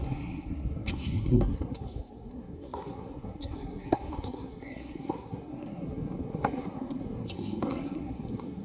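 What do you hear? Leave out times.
Tennis rally.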